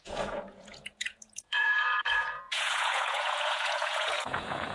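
Water pouring and splashing into a pot of chickpeas, a steady rush that starts a little under three seconds in. Before it come a few light clicks and a brief ringing tone.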